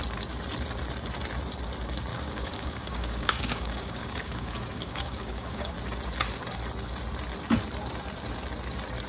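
Pot of Haitian goat and vegetable stew simmering on the stove with a low, steady bubbling and a few short pops.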